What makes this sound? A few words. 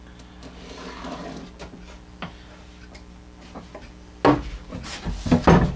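pencil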